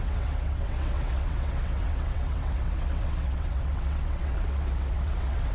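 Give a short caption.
Volvo Penta engine of a motor cruiser running steadily under way: a constant low drone.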